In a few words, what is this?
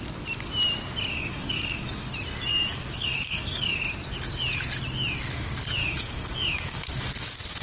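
bird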